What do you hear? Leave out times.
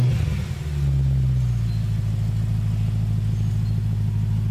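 A performance car engine idling steadily and revved in short blips.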